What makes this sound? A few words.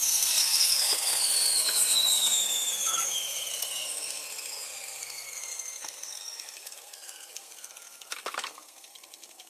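angle grinder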